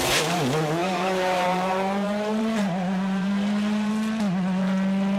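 Ford Fiesta RRC rally car's 1.6-litre turbocharged four-cylinder engine at full racket: a sharp crack and a dip in revs through the corner, then it pulls away hard with two quick upshifts.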